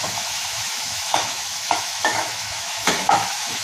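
Sliced onions and cashews sizzling as they fry in hot ghee in a kadhai, stirred with a metal spatula that knocks and scrapes against the pan about five times in the second half.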